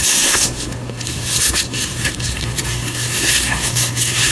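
Knit sock fabric rustling as it is pulled right side out by hand: a loud rustle at the start, a shorter one about one and a half seconds in, then faint handling.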